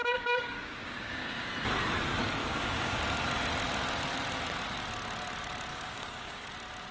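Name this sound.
car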